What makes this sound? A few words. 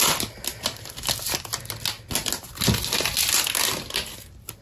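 foil wrapper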